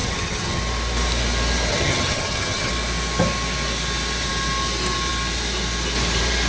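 Stairlift motor and drive running steadily as the chair travels down its rail: a constant hum with a thin high whine, and a single click about three seconds in.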